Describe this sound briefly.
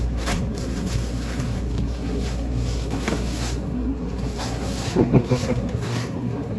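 Wrapped frozen food packages being set into a freezer door shelf: scattered light knocks and plastic crinkles over a steady low hum.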